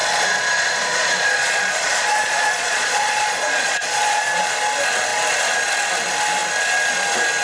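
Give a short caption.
A machine running steadily at high speed with a constant high-pitched whine.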